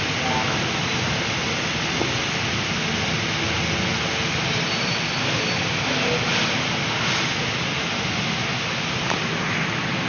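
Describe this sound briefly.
Indistinct chatter of a gathering of people, with no words standing out, under a steady hiss.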